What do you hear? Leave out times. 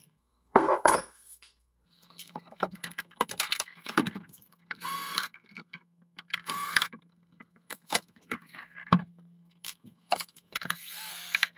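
Screws being backed out and the sheet-metal chassis and rack-ear brackets of a rack-mount guitar preamp being handled: irregular metal clicks, clinks and short scrapes, over a faint steady hum.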